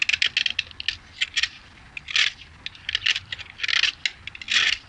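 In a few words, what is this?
knife scraping chalk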